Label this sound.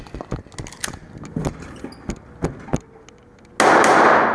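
pistol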